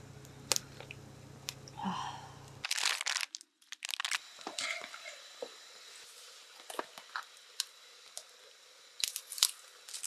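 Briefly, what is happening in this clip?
Camp cooking and eating sounds over several cuts: packaging crinkling and tearing with light clicks and knocks.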